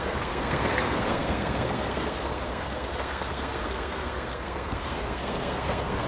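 Small sea waves washing and splashing steadily against the rocks of a stone jetty.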